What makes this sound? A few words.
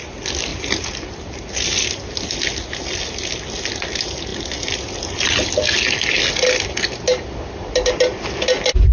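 handling noise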